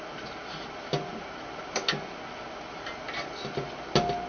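Scattered light clicks and taps as fingers work a rubber drive belt onto the motor pulley inside a Lortone rock tumbler's sheet-metal base. There are about six, irregularly spaced; the loudest comes about four seconds in, and a couple ring briefly.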